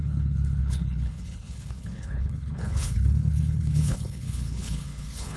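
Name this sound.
engine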